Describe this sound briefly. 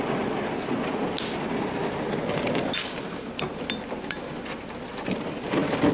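Thin skim ice on a lake crackling and crunching as a canoe hull breaks through it, with scattered sharp cracks.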